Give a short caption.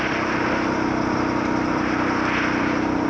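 Suzuki DR650's single-cylinder four-stroke engine running under way on a gravel road.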